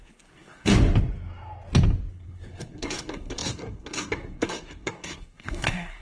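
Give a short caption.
Irregular knocks, clunks and rattles of a pickup truck seat's bare steel frame and springs being handled and shifted.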